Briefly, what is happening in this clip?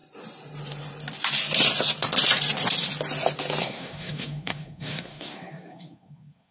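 Paper pages of a stapled instruction booklet being turned by hand.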